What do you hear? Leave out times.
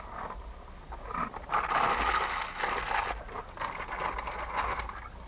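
Plastic snack bag of Cheetos crinkling as it is tipped up and handled.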